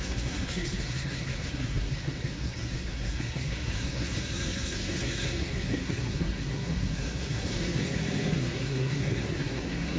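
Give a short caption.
Diesel freight locomotive engine running steadily at an even, constant level.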